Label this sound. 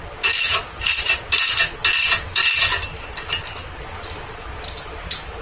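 ratchet wrench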